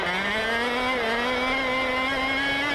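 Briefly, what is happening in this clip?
FG Baja 4WD RC buggy's two-stroke petrol engine, recorded from a camera mounted on the buggy.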